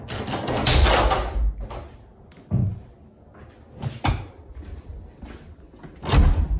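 A door being opened and shut: a rustling scrape about a second long near the start, then several sharp knocks and thumps, the loudest near the end.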